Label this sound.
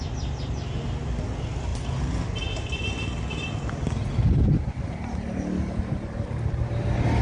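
bird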